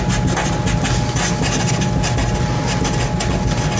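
Sharpie permanent marker writing on a sheet of paper: faint, quick, irregular scratching strokes as a line of words is written out.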